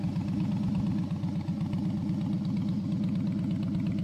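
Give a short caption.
Harley-Davidson Fat Boy's air-cooled V-twin idling steadily, a rapid even train of exhaust pulses with no revving.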